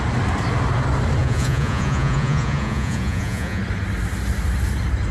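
A vehicle engine running steadily, a low hum under a faint hiss of surrounding noise.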